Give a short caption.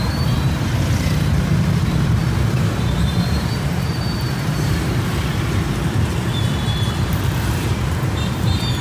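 Steady low rumble of street traffic, with a few faint short high chirps now and then.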